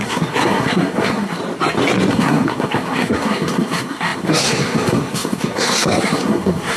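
Small dog panting hard and fast while it races and scrambles over a fabric couch.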